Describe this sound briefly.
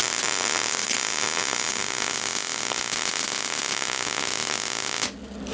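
Wire-feed (MIG-style) welder arc welding a threaded rod onto the bus's steel wall rib.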